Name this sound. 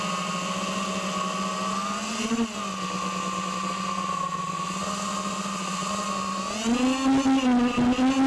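quadcopter drone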